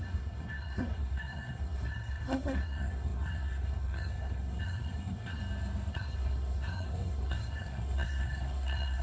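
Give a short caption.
Union Pacific diesel freight locomotives rumbling steadily as the train passes close by, growing a little louder as they arrive.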